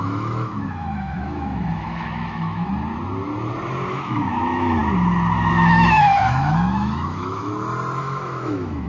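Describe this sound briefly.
Pickup truck doing donuts: its engine revs up and down over and over as the rear tyres squeal steadily on the pavement.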